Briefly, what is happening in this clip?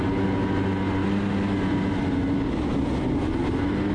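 Watercraft engine at speed, heard close.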